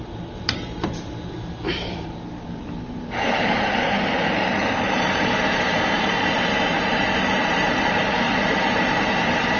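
Sony 21-inch CRT television being plugged in and switched on: a few clicks, then about three seconds in its speaker starts a steady hiss of static from an untuned channel.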